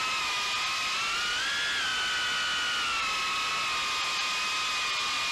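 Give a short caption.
Brushless motors and ducted propellers of a 3-inch Armattan Gecko quadcopter whining over a heavy rush of prop wash and wind, heard from the camera on board.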